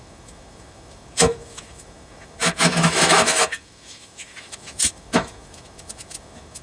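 A sharp click with a brief metallic ring, then about a second of crackling and rustling as dry leaves and twigs catch fire in a small stainless-steel tent wood stove, followed by a few scattered crackles and ticks.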